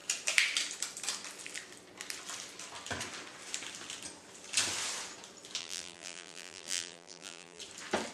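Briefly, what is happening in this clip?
Plastic packaging crinkling and rustling in irregular bursts as wrapped plastic parts are handled, with a few light clicks and knocks.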